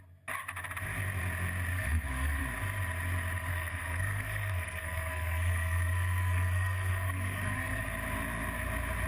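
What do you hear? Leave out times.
BMW S1000RR inline-four sport bike running and riding, heard through a camera mounted on the bike: engine and wind noise.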